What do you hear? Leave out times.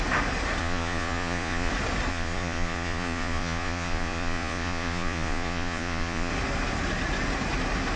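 Boat engine running steadily at an even pitch and level, with a few faint clicks.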